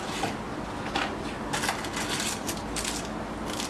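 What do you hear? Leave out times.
Cardboard box, paper inserts and plastic wrapping being handled.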